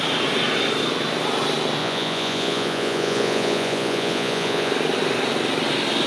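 Steady engine drone in the background, with an even high hiss above it and no sudden sounds.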